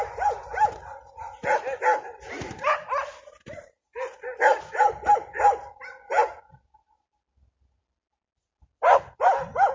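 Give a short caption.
A feral dog pack barking at an intruding dog in fast, continuous volleys, typical territorial barking.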